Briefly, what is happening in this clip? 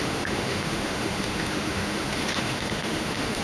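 Ragdoll cat chewing and crunching dry kibble from a stainless steel bowl: faint, irregular crunches and clicks.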